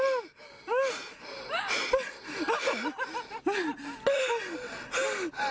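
Several people laughing hard, a run of short high-pitched laughs with wheezing and gasping for breath between them.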